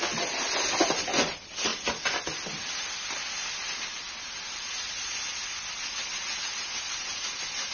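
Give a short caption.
Granulated sugar poured in a steady stream into a pot of cherry plum puree: a continuous hiss with a few brief breaks.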